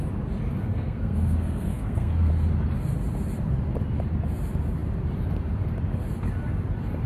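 Steady low rumble of outdoor funfair background noise, with no single clear source standing out.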